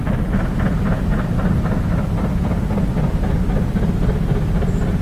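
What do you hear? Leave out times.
Steam locomotive working hard as it approaches, its exhaust beating in a rapid, even rhythm over a steady low rumble.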